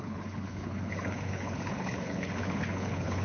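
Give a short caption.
Kubota SR40 rice combine harvester working through standing rice.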